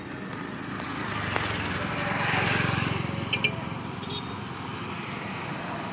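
Motor vehicle engine running with rushing wind noise, growing louder about two and a half seconds in, with a short high chirp about three and a half seconds in.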